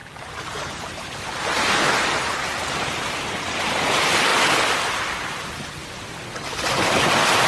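Sea waves washing on the shore, the surf rising from quiet and swelling and fading three times.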